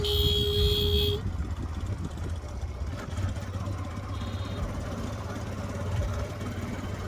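A vehicle horn sounds once, a steady blast of about a second near the start. A steady low rumble of wind and road noise from riding runs beneath it.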